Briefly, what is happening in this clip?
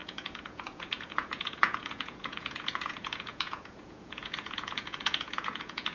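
Typing on a Duck Octagon v2 mechanical keyboard with lubed vintage Cherry MX Black linear switches on 55 g springs, a stainless steel plate and GMK keycaps. The keystrokes come in dense runs broken by short pauses.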